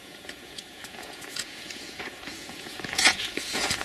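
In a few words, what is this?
footsteps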